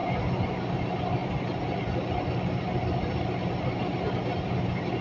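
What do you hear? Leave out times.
Semi truck's diesel engine idling steadily, with no revving.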